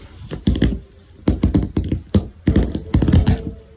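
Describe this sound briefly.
A Corgi/Chihuahua mix dog pawing and biting at a plastic net bag of small tennis balls.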